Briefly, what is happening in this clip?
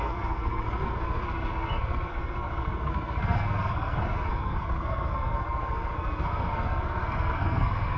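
Honda CG Fan 150 motorcycle on the move, its single-cylinder engine running steadily under continuous road and wind noise.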